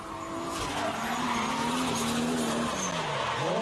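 Drift cars sliding in tandem, engines revving hard over the skid noise of their tyres, growing louder over the first two seconds. Near the end the engine note drops sharply, then climbs again.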